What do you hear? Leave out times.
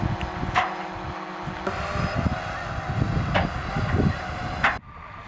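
An engine running steadily.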